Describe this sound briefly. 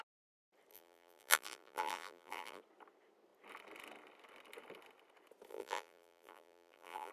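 Small steel parts of a mini lathe's multifix quick-change tool post being handled: scattered sharp metal clicks and taps, with a few short scrapes of metal on metal and quiet gaps between them.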